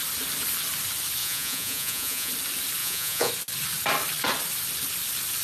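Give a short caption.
Bacon strips and burger patties sizzling on a Blackstone flat-top griddle: a steady frying hiss.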